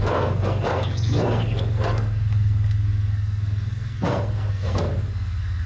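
Irregular knocks from construction work on a timber roof frame: a quick run of them in the first two seconds, then two more about four and five seconds in, over a steady low rumble.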